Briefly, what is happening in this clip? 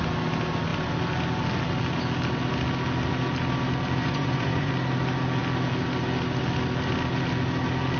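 Engine of an MCW Metrobus double-decker bus running under way, heard on board as a steady drone whose pitch climbs slowly.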